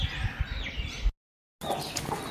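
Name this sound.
chicken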